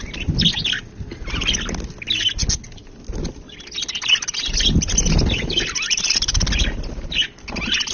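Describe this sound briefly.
A flock of budgerigars chattering and chirping continuously, with wings flapping as birds fly about.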